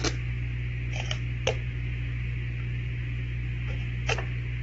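A few faint, light clicks of a hot soldering iron tip poking holes through a thin clear plastic cup lid, over a steady low hum.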